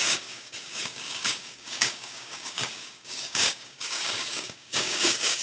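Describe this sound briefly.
Packing material crinkling and rustling as a parcel is unpacked by hand, with many sharp crackles.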